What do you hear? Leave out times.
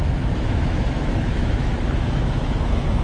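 Fountain jets splashing steadily into a basin, an even rush of water, over the low rumble of passing cars and scooters.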